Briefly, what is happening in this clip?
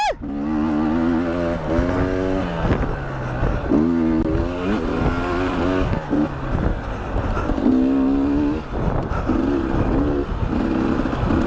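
300 cc two-stroke dirt bike engine being ridden hard. It revs up and backs off again and again, its pitch climbing with each pull.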